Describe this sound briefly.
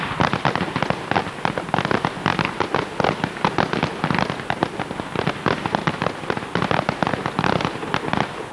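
Professional aerial fireworks display.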